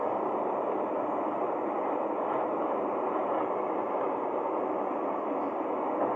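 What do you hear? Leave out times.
Steady, muffled running of the Volvo FE kerbsider recycling lorry's diesel engine as it stands at the kerb.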